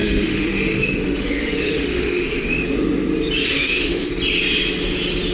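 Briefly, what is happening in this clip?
Radio-controlled model Caterpillar bulldozer working: a steady mechanical hum from its drive, with scattered high-pitched squeaks and scraping as its tracks and blade work through sand.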